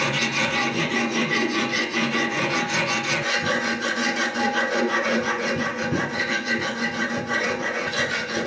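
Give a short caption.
A small steel file rasping in quick back-and-forth strokes on a forged steel cross clamped in a bench vise, with steady ringing tones under the strokes.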